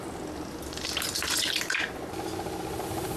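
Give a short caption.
Gel-filled mesh stress balls squelching wetly as hands squeeze them.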